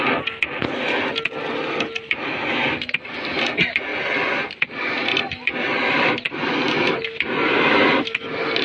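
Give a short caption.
Forge bellows pumping air into a charcoal fire.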